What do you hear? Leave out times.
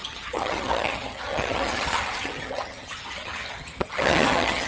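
Water splashing and sloshing in uneven surges as several people wade through a shallow channel in a narrow brick tunnel, sweeping a fishing net along.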